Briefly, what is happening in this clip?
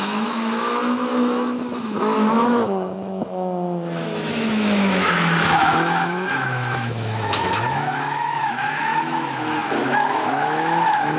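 Rally car engines revving hard and falling away between gear changes and corners as the cars pass, over several short clips that cut abruptly from one to the next.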